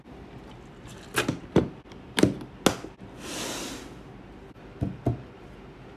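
Clear plastic cantilever toolbox being closed: its trays and lid knock and click shut in four sharp strokes. A short scrape follows as the box slides across a wooden desk, then two lighter clicks.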